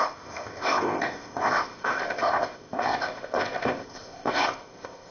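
A steel spoon stirring and scraping chopped garlic, ginger and capsicum frying in ghee around a kadhai, about two strokes a second. The stirring stops near the end.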